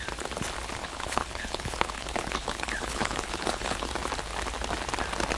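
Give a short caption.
Steady rain, with many separate drops tapping on an umbrella overhead.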